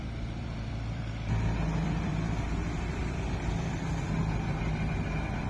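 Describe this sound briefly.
Kubota MU5502 4WD tractor's diesel engine running steadily under load as it drives a rotary tiller through wet paddy mud, growing louder as it comes closer.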